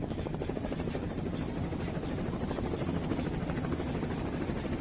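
Helicopter rotor beating in a steady, rapid rhythm.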